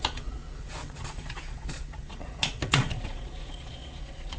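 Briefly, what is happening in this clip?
Irregular clicks and knocks of hands handling a plug, test leads and a washing-machine timer while a mains test cable is plugged in to power the timer motor, over a steady low hum.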